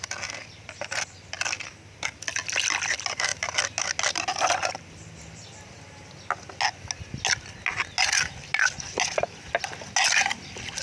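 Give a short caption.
Wooden pestle pounding chilies and garlic in an earthenware mortar.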